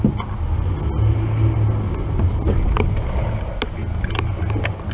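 Steady low rumble of a car's engine and tyres, heard from inside the cabin through a windshield dashcam, with a few short clicks scattered through it.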